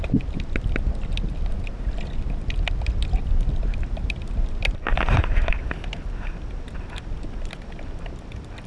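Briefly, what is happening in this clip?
Underwater sound over a shallow coral reef: scattered sharp clicks and crackles over a low rumble.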